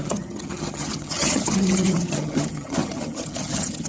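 Packaging being handled during unboxing: plastic and cardboard crinkling and rustling, with a sharp burst of crackles about one and a half seconds in.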